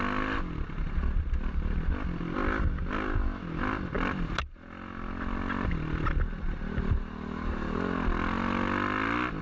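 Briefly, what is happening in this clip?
Dirt bike engine heard from the rider's helmet, its pitch rising and falling as the throttle is opened and eased off.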